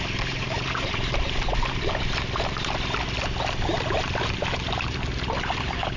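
Fishing reel being wound in during a lure retrieve: a patter of small, irregular clicks and ticks, faint, over a low steady hum.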